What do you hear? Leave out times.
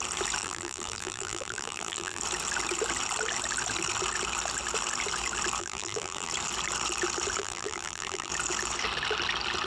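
Water trickling steadily, a continuous splashing haze.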